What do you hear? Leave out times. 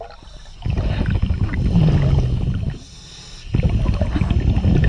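A diver's scuba regulator underwater.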